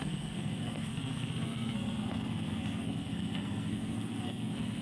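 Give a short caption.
Steady low rumble with a few faint clicks of footsteps on stone trail steps.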